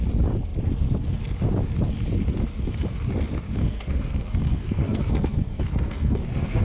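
Wind buffeting the microphone of a mountain bike riding a dirt road, a steady low rumble with irregular knocks and rattles from the bike over rough ground.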